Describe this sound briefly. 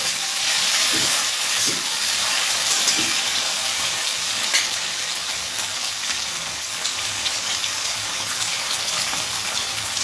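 Onion and spices sizzling in mustard oil in a black kadai (Indian wok), stirred with a metal spatula that scrapes and clicks against the pan.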